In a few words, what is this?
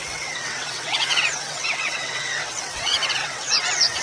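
canary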